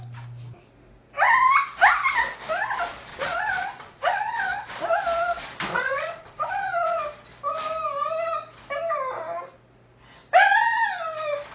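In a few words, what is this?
puppy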